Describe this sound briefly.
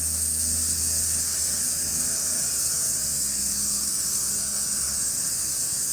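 Dense, steady chorus of cicadas, an even high-pitched hiss.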